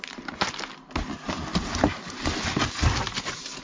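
Packaging being handled: a foam-wrapped boombox rustling and crinkling against its cardboard box and polystyrene inserts as it is lifted out, with irregular small knocks. It is quieter for about the first second.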